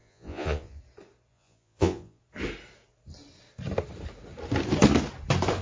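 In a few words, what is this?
movement noise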